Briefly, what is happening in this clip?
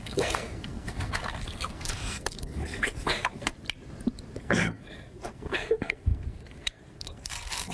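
Deliberately loud watermelon eating: wet biting, slurping and crunching of the flesh in quick, irregular smacks.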